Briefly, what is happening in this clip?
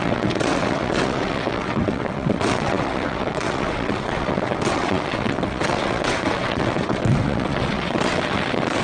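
Many firecrackers and fireworks going off at once.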